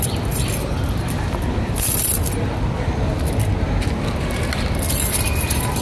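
A dangled string cat toy being batted and grabbed by a cat: scattered clinks, jangles and rustles, with one sharper knock about one and a half seconds in.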